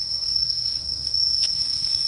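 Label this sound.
insects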